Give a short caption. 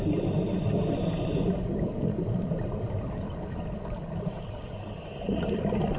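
Scuba diver's regulator underwater.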